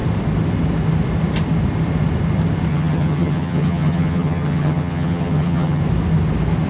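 Steady drone of an airliner cabin: engine and air-circulation noise with a low hum, with a faint click about a second in.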